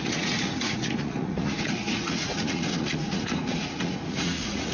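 Paper sandwich wrapper rustling and crinkling in the hands now and then, with chewing, over a steady low hum in a car's cabin.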